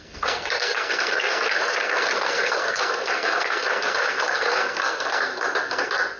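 Audience applauding, many hands clapping together. It starts about half a second in and cuts off shortly before the end.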